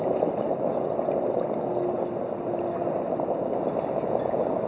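Water steadily splashing and gurgling against a boat's hull, with a faint hum that fades out about three seconds in. A sharp click comes near the end.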